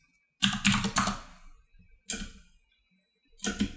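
Computer keyboard keys typed in three short bursts with pauses between them.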